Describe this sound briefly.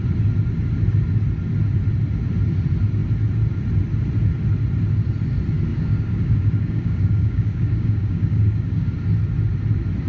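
Cabin noise of a Boeing 777-300ER on descent: its GE90 engines and the airflow give a steady low drone, with faint steady whining tones above it.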